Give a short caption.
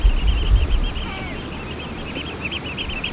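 Birds calling: a fast, unbroken chatter of short high piping notes, with a couple of separate calls that slide down in pitch, over a low wind rumble on the microphone that rises and falls.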